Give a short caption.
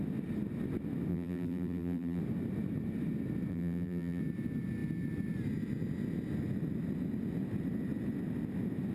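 An RC model plane's twin motors and propellers whine steadily in flight, with heavy wind rush on the airframe-mounted camera.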